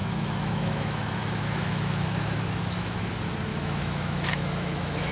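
Steady low machine hum, with faint small clicks and rubs from the greased clutch and pulley of a Sanden AC compressor being handled and turned by hand; one slightly sharper click comes near the end.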